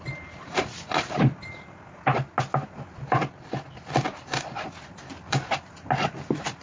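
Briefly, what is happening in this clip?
Kitchen knife chopping on a plastic cutting board.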